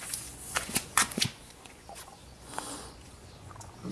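Scattered light clicks and scuffs of sandalled footsteps on gritty concrete, several close together about half a second in and a few more near the end.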